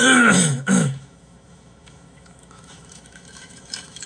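A man's voice briefly in the first second, then a quiet room with faint small clicks, and a short sip through a straw from a tumbler about four seconds in.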